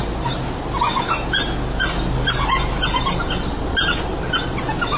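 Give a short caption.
A pack of African wild dogs twittering.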